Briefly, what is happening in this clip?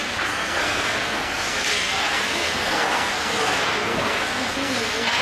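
Ice hockey game noise in an arena: skates on the ice, clatter of sticks and puck, and voices of players and spectators.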